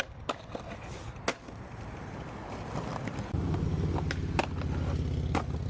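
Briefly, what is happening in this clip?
Skateboard wheels rolling on pavement, with sharp clacks of the board striking the ground scattered throughout.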